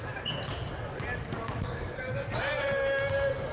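Basketball practice on a hardwood gym floor: a basketball bouncing, short high sneaker squeaks and players calling out. A longer shout comes about two and a half seconds in.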